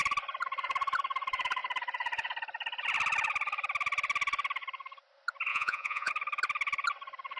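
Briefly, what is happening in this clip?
Recorded calls of the common emerald dove, played as a trapping lure: long pitched calls in a series, each sliding slightly lower, with rapid ticks running through them and short pauses between phrases.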